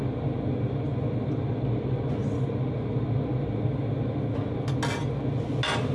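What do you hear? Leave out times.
Metal slotted spatula scraping and clinking against a nonstick frying pan as a cooked pancake is lifted out.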